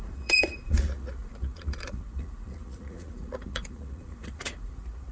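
Scattered light metallic clicks and taps as the steel hook of a handheld force gauge is handled and hooked onto a 3D-printed tow hook, then pulled. The sharpest click, about half a second in, rings briefly; a dull thump follows about a second in.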